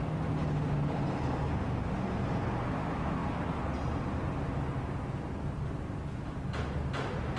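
Steady low rumble of background room noise, with two short rushes of noise close together near the end.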